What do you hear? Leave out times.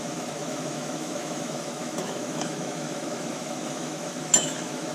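Kitchen handling sounds over a steady hiss: a few faint ticks.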